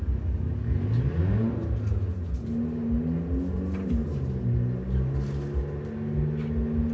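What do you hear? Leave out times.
A motor engine running.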